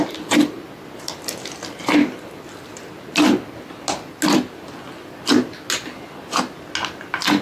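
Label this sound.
slime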